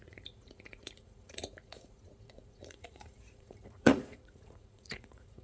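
Mouth sounds of someone drinking soda from a small can: quiet sipping and swallowing with small lip smacks and clicks. There is one sharp knock about three and a half seconds in, the loudest sound, and a smaller one a second later.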